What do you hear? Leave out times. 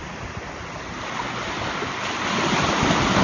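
Small waves, six to eight inches high, breaking and washing up a sandy beach.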